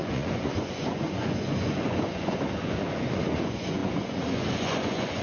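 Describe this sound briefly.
Freight train's container wagons rolling past at speed: a steady loud rumble of wheels on rail.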